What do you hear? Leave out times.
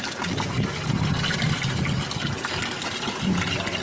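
Water trickling and splashing from a pipe spout into a stone trough.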